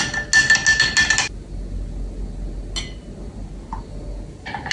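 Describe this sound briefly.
Coffee poured into a glass of milk: two spells of rapid glassy clinking and rattling.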